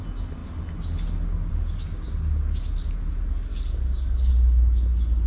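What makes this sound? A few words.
cat eating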